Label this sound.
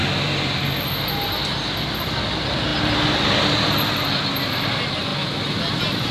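traffic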